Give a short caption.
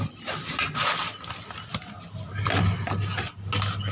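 Scattered light clicks, knocks and clinks of small parts and wiring being handled.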